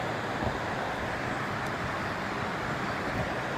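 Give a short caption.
Steady rushing of a shallow stream flowing around stepping stones, with a few faint, brief high chirps scattered through it.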